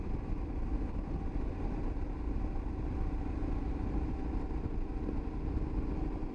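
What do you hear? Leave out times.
Yamaha Super Ténéré XT1200Z's parallel-twin engine running steadily at cruising speed, with wind rushing over the microphone.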